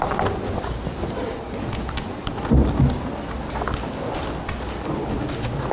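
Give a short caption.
Paper notes being handled and shuffled on a lectern close to its microphone: faint rustles and small clicks.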